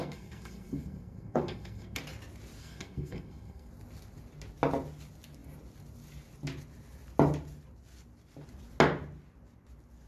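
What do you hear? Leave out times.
Small tools and materials handled on a wooden desk: about a dozen irregular clinks and knocks.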